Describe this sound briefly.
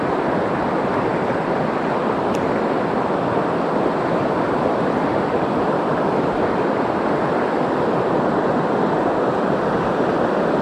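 Steady rush of a shallow river running over rocks and a riffle.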